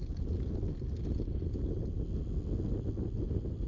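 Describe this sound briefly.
Mountain bike riding down a dirt fire road: a steady low rumble of wind buffeting the microphone and tyres rolling on the trail, with scattered clicks and rattles from the bike.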